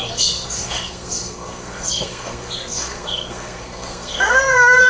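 A pet lory chirping: short high chirps about twice a second, then near the end a louder, longer call that slides up in pitch and holds.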